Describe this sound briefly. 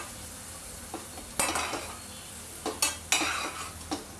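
A spoon scraping and clinking against a metal kadhai and a small glass bowl as thick chutney is scooped out: a dozen or so separate scrapes and knocks.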